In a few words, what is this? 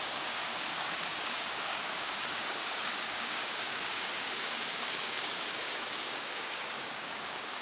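waterfall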